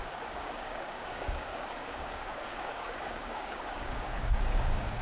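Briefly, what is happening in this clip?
Shallow river water running over stones, a steady rush.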